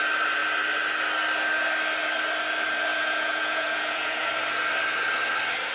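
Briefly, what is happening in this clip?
Handheld electric craft heat tool blowing steadily, a constant whir with a steady hum, drying freshly applied chalk paste on a wooden board.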